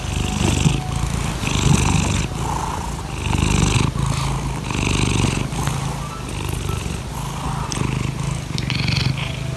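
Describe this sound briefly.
Long-haired tabby-and-white domestic cat purring steadily close to the microphone while being petted.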